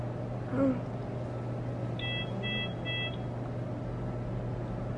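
Bedside medical equipment beeping three times in quick succession, over a steady low hum in a hospital room. About a second in there is a brief voice sound.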